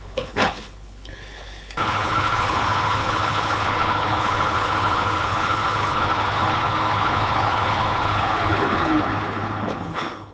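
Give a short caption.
Metal lathe running with its three-jaw chuck spinning.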